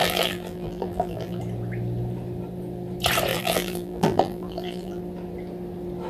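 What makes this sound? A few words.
pouring liquid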